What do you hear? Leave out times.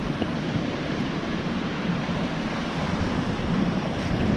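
Sea waves breaking and washing against shore rocks, a steady rush with a deep rumble, with wind buffeting the microphone.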